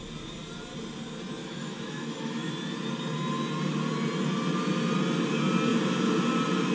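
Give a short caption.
Navien NCB-240 combi boiler's combustion fan motor running its fan test.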